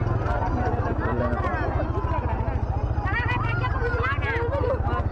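Motorcycle engine running at low speed, a steady low pulsing rumble, with several people's voices talking over it.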